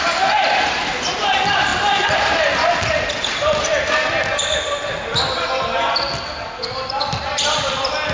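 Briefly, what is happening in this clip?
Basketball arena sound: players' and spectators' voices echoing in a large hall, with a basketball bouncing on a hardwood court.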